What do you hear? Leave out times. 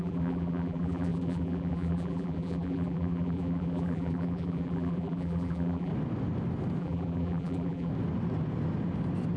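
Steady cabin drone of an Airbus A350-900 at cruise altitude: the Rolls-Royce Trent XWB engines and the airflow over the fuselage, heard from inside the passenger cabin as an even, deep rushing with a faint steady hum over it.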